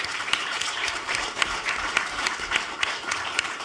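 Audience applauding, many hands clapping at once in a steady, dense spread of claps.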